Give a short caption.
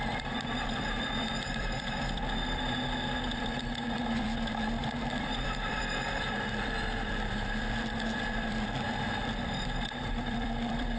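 Off-road race buggy's engine running steadily at speed, its pitch wavering slightly, heard from on the buggy as it drives over a dirt trail.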